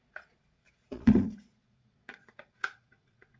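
Handling noise from an airsoft MP5K gas blowback's lower receiver being slid into position on the upper receiver: a few light clicks, with one louder knock about a second in.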